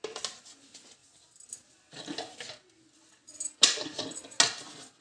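Plates being handled and shifted on a countertop: several short knocks and scrapes, the loudest in the last second and a half.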